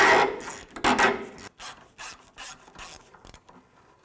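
Socket ratchet clicking in rasping runs as it backs a 15 mm engine mount nut off its stud: two long runs, then shorter, fainter ones about every half second, stopping about three and a half seconds in.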